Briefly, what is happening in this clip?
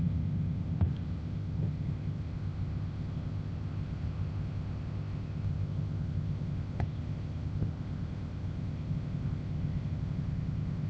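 A BMW car driving, heard from inside the cabin: a steady engine hum with road noise, its pitch shifting a few times.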